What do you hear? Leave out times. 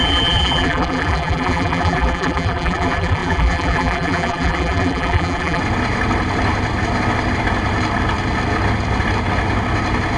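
Race car's engine idling steadily while the car sits stationary, heard from the open cockpit.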